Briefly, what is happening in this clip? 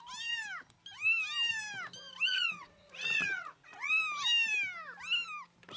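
A litter of seven four- to five-week-old kittens meowing over one another.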